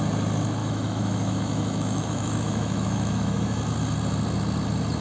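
Mahindra Yuvo 575 4WD tractor's diesel engine running steadily at an even pitch as it pulls a trailer slowly through a muddy paddy field, with a combine harvester's engine running close by.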